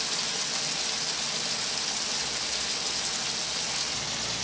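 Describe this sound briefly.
Pinakbet vegetables simmering in liquid in a frying pan, a steady bubbling hiss.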